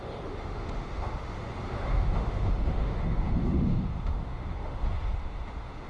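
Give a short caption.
Airbus A330 jet engines heard from outside the airfield: one airliner rolling along the runway after landing.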